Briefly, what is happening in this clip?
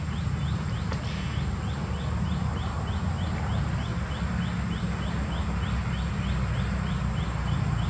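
Outdoor ambience dominated by a steady low rumble, typical of wind on the microphone.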